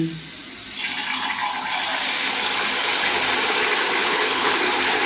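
Sel roti rice batter being squeezed from a cloth into hot oil and deep-frying, a steady sizzle that starts about a second in and holds even.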